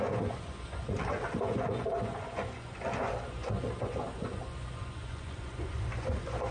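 Heavy earthmoving machinery at work: a diesel engine rumbling under load, with irregular surges and clanks.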